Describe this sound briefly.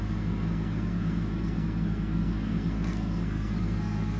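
Tractor engine running steadily as it slowly moves a shed down a woodland track, getting gradually louder as it comes closer.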